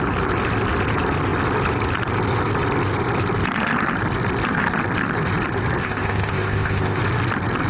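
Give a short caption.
Steady rush of wind on a bike-mounted action camera's microphone during a fast downhill bicycle descent, with low rumble from the tyres and road vibration.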